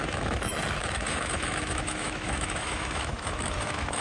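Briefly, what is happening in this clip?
Wind rushing over the microphone and road noise from an Ola S1 Pro electric scooter accelerating from about 40 to 60 km/h, with a faint whine that rises slowly in pitch.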